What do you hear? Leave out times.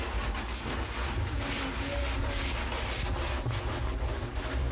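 Cloth or scrubbing sponge wiping a countertop, a run of short rubbing strokes across the surface.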